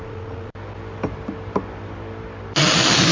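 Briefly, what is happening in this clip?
A few light clicks of wood being handled.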